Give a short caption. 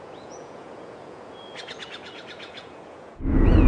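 Birds chirping over a quiet outdoor background.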